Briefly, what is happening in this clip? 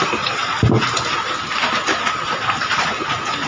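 Scissors snipping at a small cardboard box and the box being handled and opened.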